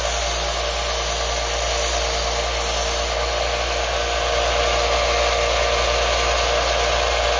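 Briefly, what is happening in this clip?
Small bench belt sander running with an 80-grit belt, a pitted metal tool held to it with light pressure: a steady motor hum and whine under a continuous grinding hiss that swells and eases a few times as contact changes.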